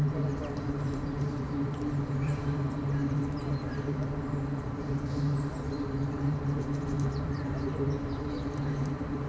water tank vent 02, Istanbul
vent of an underground tank for the park water fountain
22 February 2010, 14:32